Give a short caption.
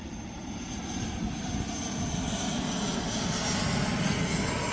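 ATR 72-500 twin-turboprop airliner on landing approach passing overhead.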